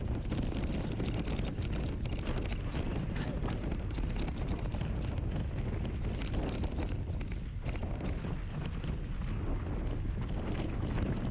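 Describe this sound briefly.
Wind rushing over the camera microphone while riding a mountain bike fast down a dirt singletrack, with tyre noise and small knocks and rattles from the bike over bumps.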